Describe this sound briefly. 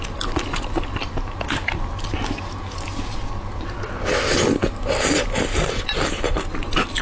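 A person eating crunchy food close to the microphone: steady biting, crunching and chewing with many small crackles.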